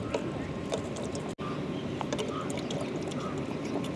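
Lime halves squeezed by hand, with scattered small wet clicks and crackles over a steady outdoor background hiss.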